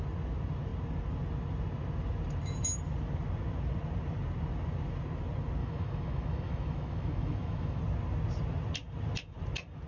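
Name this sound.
ratchet wrench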